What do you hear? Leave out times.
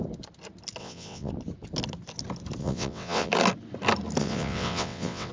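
Car seatbelt retractor assembly being handled and fitted into the door pillar.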